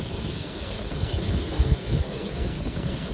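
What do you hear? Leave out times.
Steam-hauled passenger train running, heard from an open carriage window: a steady rumble of the carriage wheels on the track with clacking over the rail joints.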